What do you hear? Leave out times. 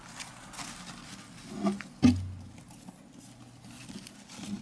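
Hamsters scurrying over crumpled newspaper and tissue bedding, a steady patter of paper rustles and small crackles.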